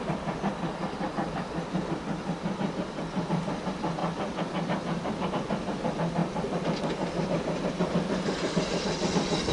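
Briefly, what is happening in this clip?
Steam locomotive working towards the listener.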